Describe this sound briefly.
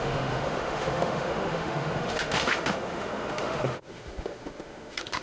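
Skateboard wheels rolling steadily over concrete.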